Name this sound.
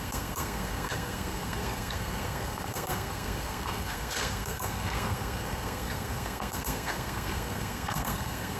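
computer mouse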